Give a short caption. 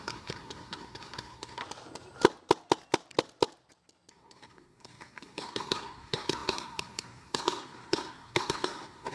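Paintball markers firing rapid strings of sharp pops.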